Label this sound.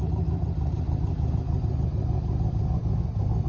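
car engine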